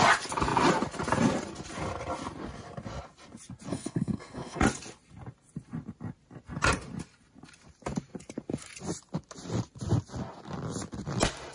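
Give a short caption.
Axe splitting firewood on a chopping block.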